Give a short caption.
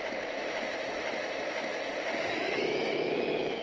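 Electric 5840-555 worm-gear motors of a 3D-printed 1:14 scale RC bulldozer whining steadily as the model runs.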